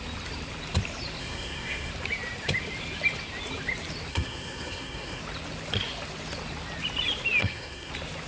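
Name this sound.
digging pole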